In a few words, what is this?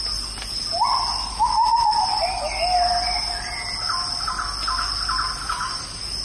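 bird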